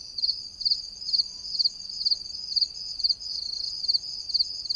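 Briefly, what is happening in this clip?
Crickets chirping in a steady, even rhythm at night.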